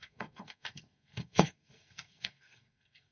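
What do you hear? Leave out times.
Light clicks and knocks of a ZX Spectrum +2's keyboard assembly and metal back plate being handled and fitted into the plastic case: about a dozen short taps.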